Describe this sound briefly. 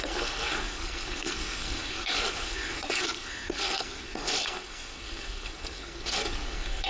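Metal ladle clinking and scraping against a metal pot while stirring an onion-tomato masala frying in oil, with a steady sizzle underneath.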